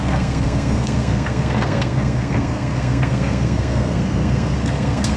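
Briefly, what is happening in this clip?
Takeuchi tracked excavator's diesel engine running steadily under load while its bucket digs and spreads dirt, with scattered clanks and scrapes from the bucket.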